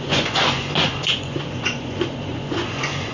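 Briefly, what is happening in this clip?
A person chewing a mouthful of steak pie whose pastry is crispy and dry from the oven, with small crunches and mouth clicks scattered throughout. A faint steady hum runs beneath.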